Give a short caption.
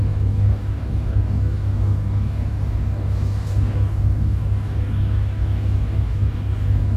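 Steady low background rumble that never changes, with a faint steady hum above it.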